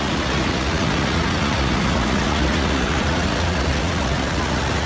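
Steady street traffic noise, a low rumble of engines and tyres, with a minivan driving past close by.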